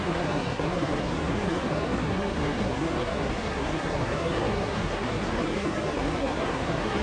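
Water-damage drying equipment, commercial dehumidifiers and an air mover, running with a steady rush of air and a low motor hum.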